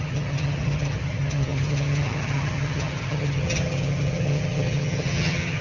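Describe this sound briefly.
Jeepney engine running, heard from inside the open-sided passenger cab as it drives through town.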